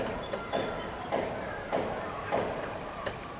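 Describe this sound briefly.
Black-rumped flameback woodpecker pecking at a tree branch.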